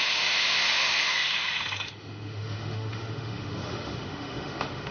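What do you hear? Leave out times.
A run of sharp clicks and knocks.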